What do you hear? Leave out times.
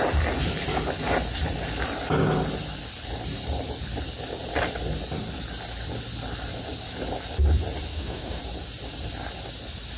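Gas welding torch flame hissing steadily while steel sheet is welded with a hand-fed filler rod, with short sharp pops now and then.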